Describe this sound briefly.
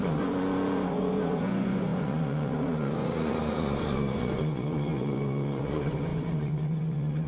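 Stock car's engine heard from inside the cockpit at racing speed. It runs loud and steady, its revs climbing and falling several times as the car laps the oval.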